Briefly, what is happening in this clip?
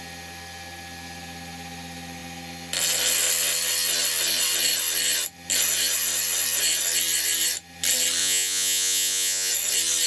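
Electric bench grinder: the motor first spins the wheel freely with a steady hum.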